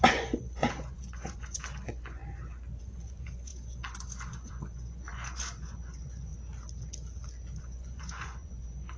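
A dog eating from a plastic bowl: irregular chewing clicks, the loudest two about half a second in, then fainter and scattered.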